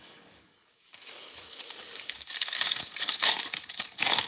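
Foil wrapper of a Prizm Draft Picks basketball card pack being torn open and crinkled: a crackling rustle that starts about half a second in and grows louder toward the end.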